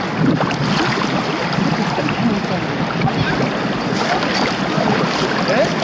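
Steady wind noise on the microphone, with a couple of brief knocks as a cut-down, bent spade is driven into wet tidal mud.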